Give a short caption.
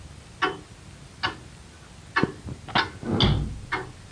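Antique Dutch stoelklok (wall chair clock) ticking faintly.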